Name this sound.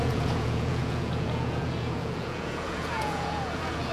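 boat engine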